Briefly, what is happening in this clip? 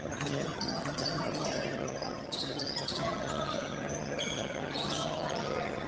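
Basketball game in a large, echoing gym.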